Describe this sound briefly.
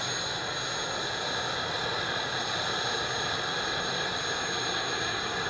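Gas-turbine power unit of a 2K12 Kub (SA-6 Gainful) missile launcher, which drives its 30 kW generator, running with a steady high whine and hiss.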